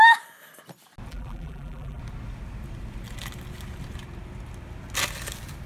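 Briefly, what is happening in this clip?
Short bursts of laughter and excited voices.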